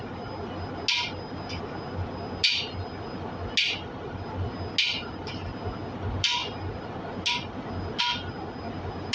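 Hammer blows on a valve-seat driver tool, about nine strikes roughly a second apart, each with a short metallic ring: a new exhaust valve seat being driven into an engine cylinder head.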